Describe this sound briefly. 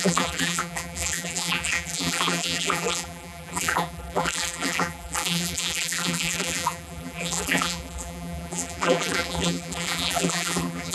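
A ferret pawing and digging at shallow water in a plastic tub, splashing in irregular bursts with brief pauses between.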